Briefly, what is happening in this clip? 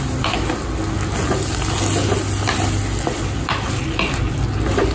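Chopped cluster beans sizzling in oil in an earthen kadai while a spatula stirs them gently.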